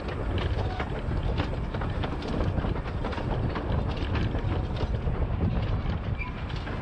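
Ride-along sound aboard a 1920 Albert Barnes 4-4-2 15-inch-gauge steam locomotive and its train running on the track: a steady low rumble with wind buffeting the microphone and irregular clicks from the wheels and running gear.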